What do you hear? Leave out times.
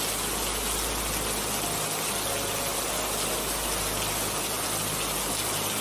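Steady heavy rain.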